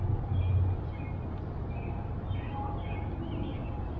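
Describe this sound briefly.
Scattered metal clicks and knocks from hand tools putting in and tightening the bolts of a side-by-side mirror mount.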